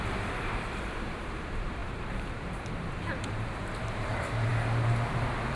聚葉里, Zhongshan District - soundwalk
Walking through the different streets, Traffic Sound, Motorcycle sound, Various shops voices, Binaural recordings, Zoom H4n + Soundman OKM II
Zhongshan District, Taipei City, Taiwan, 6 February 2014, 12:47